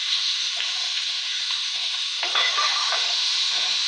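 Finely chopped onions sizzling steadily in hot oil with whole spices in a kadai, just added to be fried until brown. From about halfway on a wooden spatula stirs them, with a few short scrapes and knocks against the pan.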